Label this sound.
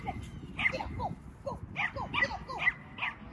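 dog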